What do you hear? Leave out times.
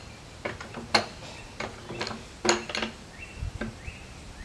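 Irregular metal clanks and clinks, a dozen or so sharp knocks, from handling the sawmill carriage's log dogs and fittings by hand.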